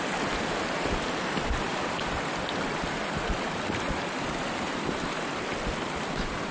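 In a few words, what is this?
stream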